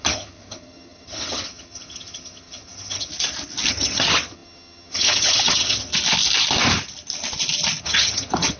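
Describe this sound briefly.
Plastic courier mailer bag being torn open and crinkled by hand: irregular bursts of ripping and rustling.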